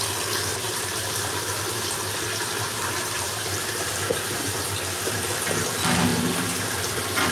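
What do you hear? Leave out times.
Water rushing into a GE washing machine as it fills, a steady rush.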